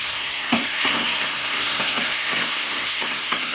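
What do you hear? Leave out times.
Chopped vegetables and just-added sauce frying hard in a steel kadhai over a high gas flame: a steady, loud sizzle. A metal spatula stirs and knocks against the pan now and then, with sharp irregular taps.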